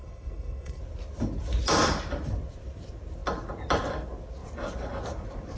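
Climbing rope and hitch cord rubbing and rustling as they are handled by hand to tie a McGovern friction hitch. A sharp snap or knock just under two seconds in is the loudest sound, with two smaller knocks about a second and a half later.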